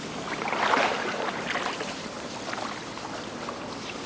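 An oar dipping and pulling through floodwater as a small boat is paddled, with splashing and dripping; one louder splash about a second in.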